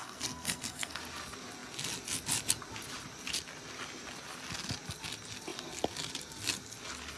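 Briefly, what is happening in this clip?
Knife slicing boiled spleen into thin strips on a plate: faint scraping of the blade through the meat with scattered light clicks.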